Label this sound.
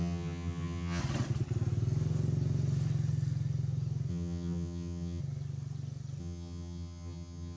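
vehicle engine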